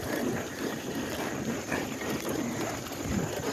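Wind rushing over the microphone with the rumble of a bicycle rolling along a rough paved path on nearly flat tyres.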